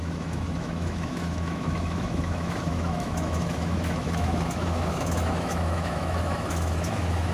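Kubota combine harvester's diesel engine running steadily under load while it cuts and threshes rice, with a low hum that pulses about twice a second.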